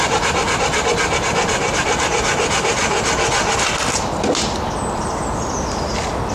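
Hand saw cutting through wood with quick, even strokes, about four a second, ending in a few sharp cracks.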